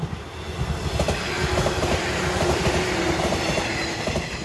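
Electric multiple-unit train passing close by, its wheels rumbling loudly with a rapid run of clacks over the rail joints. The sound comes up sharply just after the start.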